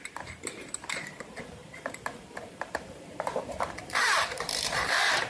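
A corded Hitachi electric drill being picked up and handled on a wooden worktable: light clicks and knocks, then two short, louder sounds about a second apart near the end.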